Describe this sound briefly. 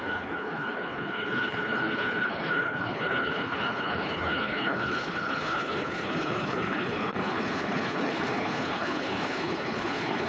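SpiceJet Boeing 737 jet engines at takeoff thrust.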